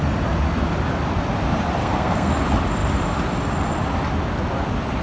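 Steady road traffic noise of cars and taxis passing on a busy city street. A faint high-pitched tone sounds for about a second and a half near the middle.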